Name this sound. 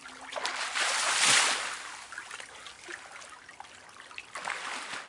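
water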